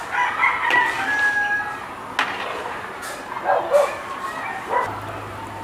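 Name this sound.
rooster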